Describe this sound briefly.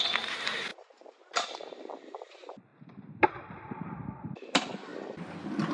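Freestyle scooter riding.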